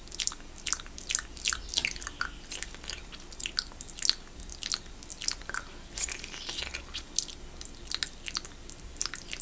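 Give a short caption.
Close-miked wet mouth sounds of ASMR spit painting: a dense run of sharp saliva clicks, smacks and licks.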